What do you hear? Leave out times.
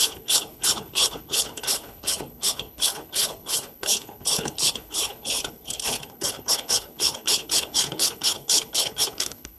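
Ratchet wrench at work: irregular clicks and knocks of tool handling.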